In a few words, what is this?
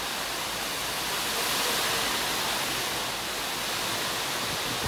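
rain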